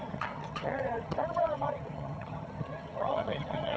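Voices calling out across a youth soccer field, in short shouts. A single sharp thump comes about a third of the way in.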